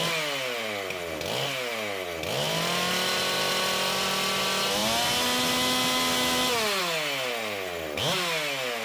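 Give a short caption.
Modified Husqvarna 385 XP two-stroke chainsaw.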